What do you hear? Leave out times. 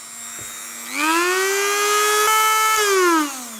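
Handheld rotary tool with a cut-off wheel whining as it cuts through packing tape on a cardboard box, in four bouts, its pitch sagging each time the wheel bites and rising again as it frees.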